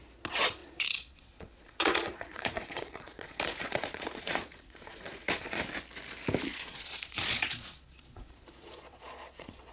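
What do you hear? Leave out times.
Plastic shrink wrap being torn off a trading-card box and crinkled.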